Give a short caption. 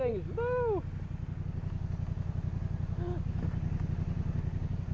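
Yamaha FZ-07 parallel-twin engine running under way with heavy wind rush on the helmet-mounted microphone.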